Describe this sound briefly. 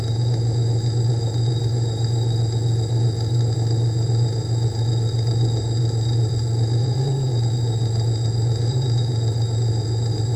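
Steady low motor hum with faint, steady high-pitched whines above it, unchanging throughout.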